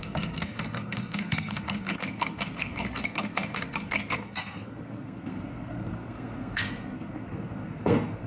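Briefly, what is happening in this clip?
Eggs cracked into a glass bowl with a few sharp taps.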